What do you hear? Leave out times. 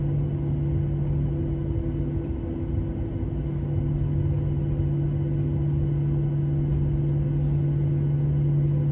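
Cabin noise inside a Boeing 737-800 taxiing: the steady hum of its CFM56 engines at idle and the cabin air.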